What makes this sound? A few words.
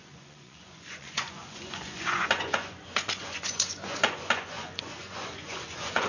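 wrench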